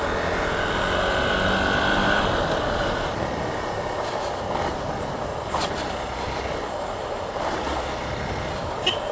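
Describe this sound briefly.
Hero Xpulse 200 4V's single-cylinder engine running while riding along a road, mixed with steady road and wind noise.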